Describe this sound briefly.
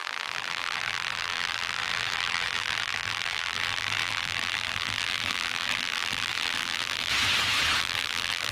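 HO scale model train rolling along sectional track: a steady hiss and rattle of wheels and cars.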